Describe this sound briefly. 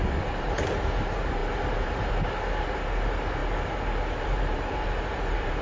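KiHa 48 diesel railcars standing and idling, a steady low engine rumble with no change in pace.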